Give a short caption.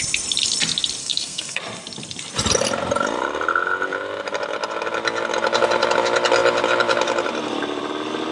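Yamaha 20 hp two-stroke outboard motor pull-started.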